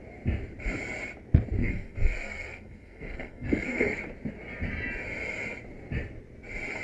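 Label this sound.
SCBA breathing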